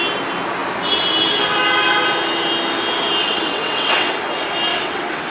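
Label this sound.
vehicle horn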